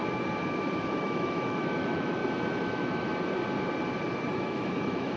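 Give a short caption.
Police helicopter in flight, heard from on board: a steady, loud rush of engine and rotor noise with a few steady high whining tones over it.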